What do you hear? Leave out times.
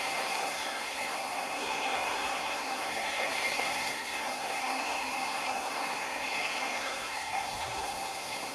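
Handheld hair dryer running steadily, a continuous rush of air with a faint hum, as it blows wet fluid acrylic paint across a canvas.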